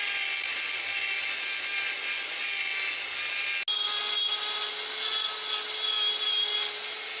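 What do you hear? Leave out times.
Electric die grinders with carving burrs running at high speed against wood: a steady high-pitched whine over a grinding rasp, the pitch dipping briefly as the bit bites in. The sound changes abruptly a few times where one clip gives way to the next.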